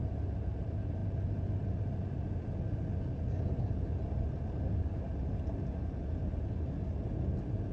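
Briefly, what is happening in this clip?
Heavy diesel truck running while driving, a steady low rumble.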